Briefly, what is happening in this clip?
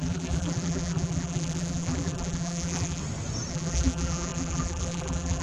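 Steady low rumble with a hiss above it; no distinct calls or knocks stand out.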